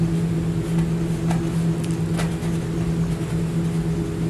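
A steady low electrical or mechanical hum in a small room, with a couple of faint light ticks midway through.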